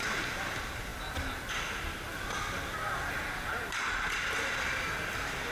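Badminton rally: sharp racket hits on a shuttlecock, about one to two seconds apart, echoing in a large hall. The loudest is an overhead jump smash about three and a half seconds in. Crowd chatter murmurs underneath.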